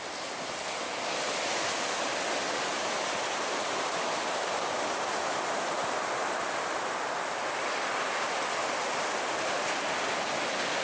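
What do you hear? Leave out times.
Surf breaking on the beach in slow swells that rise and fall, with wind gusting on the microphone.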